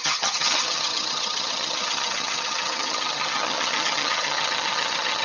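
Chevrolet Spin diesel engine just started, running unevenly for the first second, then settling into a steady idle.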